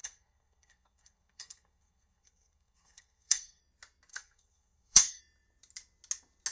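A series of separate sharp metallic clicks and clinks from an AR-style upper receiver being handled while a seated 6mm ARC round is pushed into its chamber by hand and worked back out, checking whether the cartridge is too long to fit against the rifling. The loudest click comes about five seconds in, with another strong one about three seconds in.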